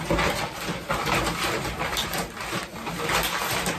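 Rustling and soft knocks of small product packets being handled and sorted.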